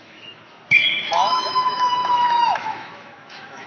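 Referee's whistle blown once in a long, steady blast of about a second and a half, after a sharp knock, stopping the wrestling action.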